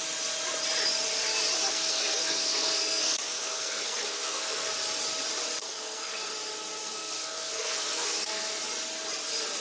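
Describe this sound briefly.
Pencil scratching marking lines on a round wooden log, with steel rule and square sliding and tapping on the wood, over a steady electrical hum.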